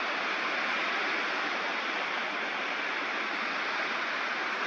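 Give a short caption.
Ocean surf breaking and washing up a sandy beach.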